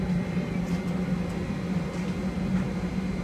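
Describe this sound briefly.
Steady low mechanical hum from a tire-fuelled gasification boiler running at full burn, with a faint steady high tone above it.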